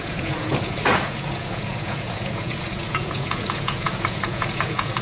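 Sweet-and-sour sauce sizzling in a wok while a wooden spatula stirs it, with one sharp knock about a second in. From about three seconds in, quick repeated clicks as the wooden spatula scrapes raw eggs out of a ceramic bowl into the wok.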